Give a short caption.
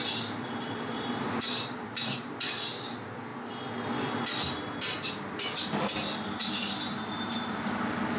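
Metal clattering as breaded chicken strips are laid into a wire fryer basket.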